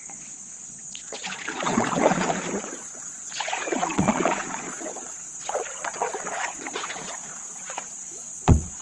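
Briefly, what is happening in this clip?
Canoe paddle strokes.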